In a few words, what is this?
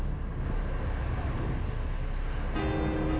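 boat engine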